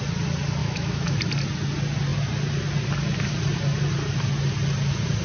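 A steady low mechanical hum, like an engine running, over a constant background hiss, with a few faint clicks about a second in.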